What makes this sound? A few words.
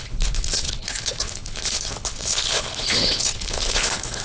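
foil wrapper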